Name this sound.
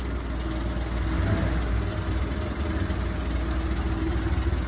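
car engine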